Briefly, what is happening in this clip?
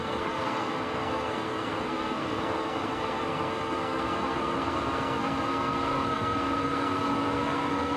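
Sur-Ron X electric dirt bike's motor and drivetrain whining under way, a cluster of steady tones whose pitch follows road speed.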